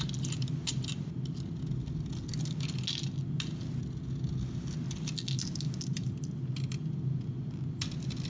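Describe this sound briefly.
Snap-off utility knife blade carving a varnish-coated bar of dry soap: irregular crisp scraping and crackling strokes as shavings come off, over a steady low hum.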